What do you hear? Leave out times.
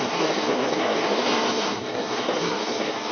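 A freight train's bogie hopper wagons rolling steadily past, their wheels running and rattling over the rails.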